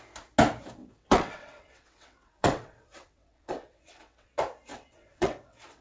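Hands patting the shoulders and slapping back down onto an exercise mat during plank shoulder taps: a series of soft slaps, irregularly spaced, about one every half second to second.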